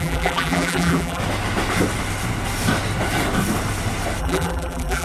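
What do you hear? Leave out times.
Inside a JR Kyushu KiHa 200 series diesel railcar running along the line: a steady low drone of the running train with irregular clickety-clack knocks of the wheels over rail joints.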